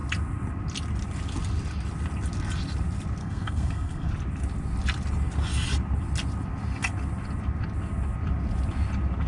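Crunching bites and chewing of fried chicken, with small irregular clicks and crackles, over a steady low rumble.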